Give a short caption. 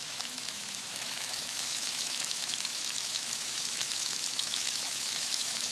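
Beef small intestines (gopchang) sizzling in their fat on a hot pan, with small pops throughout.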